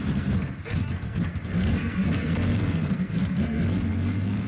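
Car engine running just after starting, its note wavering up and down as it is lightly revved.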